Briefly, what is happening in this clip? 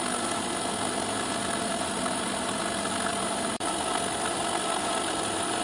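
Milling machine spindle running a small 1.8 mm slot drill through a metal mould plate, with a steady machining noise. It breaks off abruptly several times and is louder.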